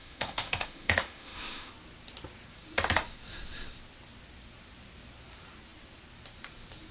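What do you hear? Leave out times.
Computer keyboard keystrokes as numbers are typed into a field, in short scattered clusters.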